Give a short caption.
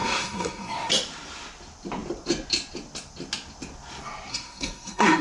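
Irregular metal clunks and knocks as the aluminium cylinder head of a Norton Commando 750 twin is worked loose and lifted off the engine by hand.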